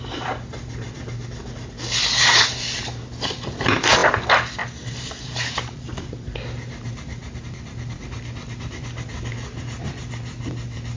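Paper being handled on a table: a rustling swish about one and a half seconds in, then a few sharp crinkles around three and a half seconds in, the loudest part, with a faint steady low hum underneath.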